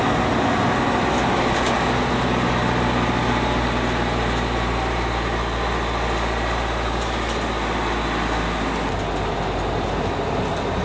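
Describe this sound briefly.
Bus engine and road noise heard from inside the passenger cabin: a steady drone whose low hum shifts pitch a few times as the bus changes speed.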